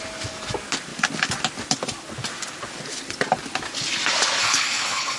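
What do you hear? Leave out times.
Wood fire crackling under a cooking pot, with irregular sharp pops and knocks as the firewood is tended.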